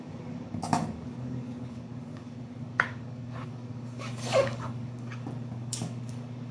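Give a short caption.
Clear plastic shrink-wrap on a small cardboard box crinkling and rustling as it is handled.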